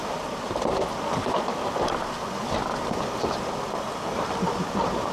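Four-wheel drive crawling over a rough dirt bush track, heard from inside the cabin: a steady engine drone under frequent irregular knocks and rattles as the vehicle jolts over ruts and rocks.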